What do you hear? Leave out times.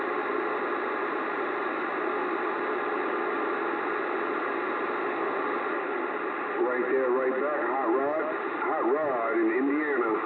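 Bearcat CB radio receiving channel 28 on AM: a loud, steady hiss of static.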